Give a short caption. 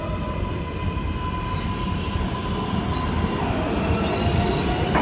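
An R142A subway train pulling into the station: a continuous rumble of wheels on rail under a motor whine that slides down in pitch as the train slows.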